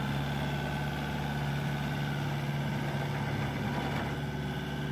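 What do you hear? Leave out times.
Kubota L1-285 tractor's diesel engine running steadily.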